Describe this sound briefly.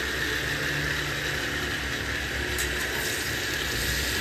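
Steady sizzling of food frying in a pan.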